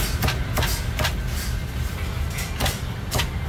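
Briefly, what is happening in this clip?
Heavy Chinese cleaver chopping char siu (barbecued pork) into slices on a thick wooden chopping block.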